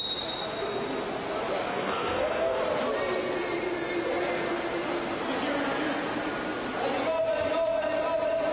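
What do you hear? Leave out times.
Referee's whistle sounding three short blasts.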